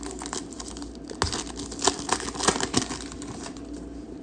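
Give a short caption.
Crinkling of a clear plastic wrapper and rustling of trading cards as they are handled and flipped through.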